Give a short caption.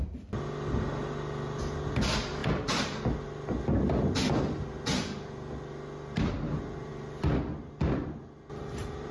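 About a dozen irregular, sharp hammer knocks driving a hardwood floorboard into place, pounding it under a door casing and tapping it snug against the existing floor.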